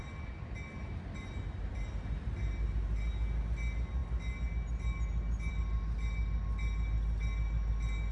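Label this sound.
diesel locomotive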